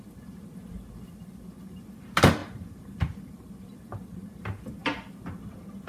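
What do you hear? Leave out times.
Kitchen utensil drawer opened and rummaged through: repeated clinks and rattles of metal utensils.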